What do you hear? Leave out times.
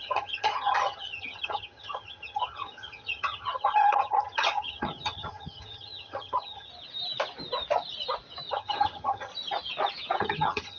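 Chickens clucking on and off.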